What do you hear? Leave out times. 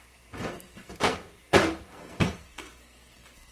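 A string of sharp kitchen knocks and clacks, like cupboard doors and kitchenware being handled. There are about eight at uneven intervals.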